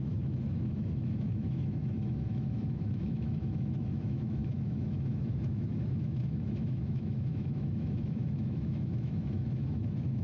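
Steady jet airliner cabin noise in flight: a loud, even low drone of the engines and airflow, with a faint steady hum above it.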